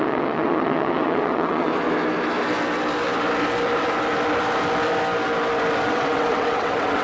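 NASCAR Sprint Cup stock cars' V8 engines at racing speed on the track, a steady, dense roar of several engines at once. The sound turns sharper and brighter from about two seconds in.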